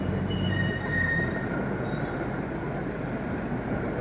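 Train running on the rails with a steady rumble, with high metallic wheel squeals over the first couple of seconds; the sound cuts in suddenly.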